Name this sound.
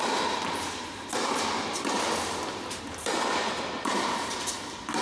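tennis ball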